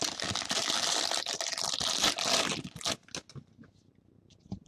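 Foil trading-card pack being torn open and its wrapper crinkled: a loud crackling rustle lasting about three seconds, then a few faint ticks.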